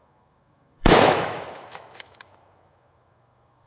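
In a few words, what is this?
rifle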